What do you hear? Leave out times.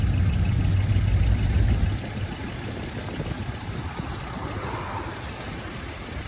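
Diesel trucks driving slowly past, engines running.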